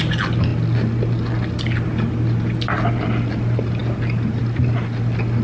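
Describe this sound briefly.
Close-miked eating: crunchy bites and chewing of raw cucumber.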